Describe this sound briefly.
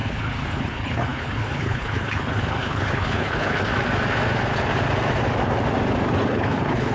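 A motor vehicle's engine running steadily with a low hum, growing gradually louder.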